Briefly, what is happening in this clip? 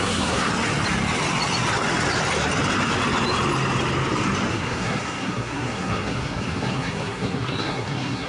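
Road traffic with a heavy truck passing close by.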